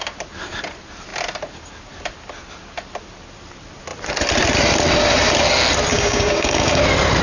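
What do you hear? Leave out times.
A kick-start-only custom Harley-Davidson chopper's big-twin V-twin being kicked over.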